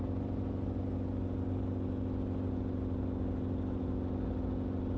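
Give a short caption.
Steady drone of an Enstrom helicopter in cruise flight, heard from inside the cabin: a constant hum of engine and rotor over a hiss of air, unchanging in pitch and level.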